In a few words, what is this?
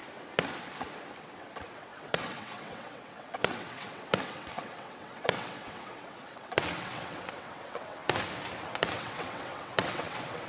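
fireworks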